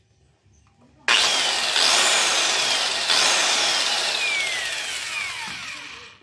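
KPT hand-held angle grinder with a toothed saw blade, switched on suddenly about a second in and running loud. Its whine falls in pitch as it slows, and the sound dies away shortly before the end.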